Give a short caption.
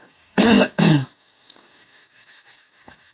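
A kitchen knife scraping and paring a small piece of food held in the hand, quiet and irregular.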